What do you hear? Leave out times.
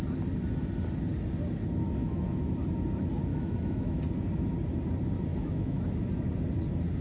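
Steady low cabin noise of a jet airliner in flight, heard from inside the cabin: the engines running and air rushing past the fuselage.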